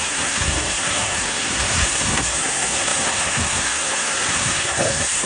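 Several robot vacuums (iRobot Roombas and a eufy) running together: a steady whir and hiss from their suction fans and brushes, with uneven low rumbling underneath.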